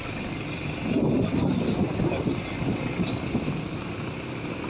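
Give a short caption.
A vehicle driving along a mountain road, its engine and road noise heard from on board.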